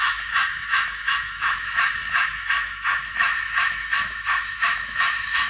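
On30 model steam locomotive chuffing steadily as it runs, about two chuffs a second.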